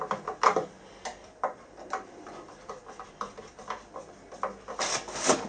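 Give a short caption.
Copper exhaust pipe being rubbed clean by hand, in long runs of quick back-and-forth scratchy strokes.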